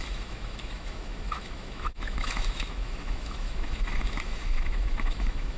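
Water splashing as a hooked barramundi thrashes and jumps at the surface, over a steady low rumble of wind on the microphone.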